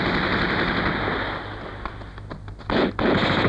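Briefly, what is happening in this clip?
Long bursts of automatic gunfire in a film battle soundtrack.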